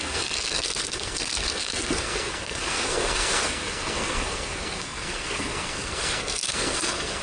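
Clear plastic zip-top bag crinkling a few times, mostly in the first two seconds, as a bait fish is pulled out of it, over a steady low rumble of wind on the microphone.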